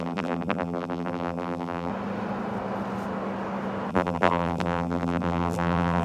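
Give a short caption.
Outdoor traffic ambience.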